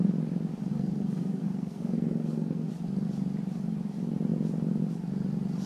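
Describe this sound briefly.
Domestic cat purring steadily, a low rumble that swells and eases with each breath.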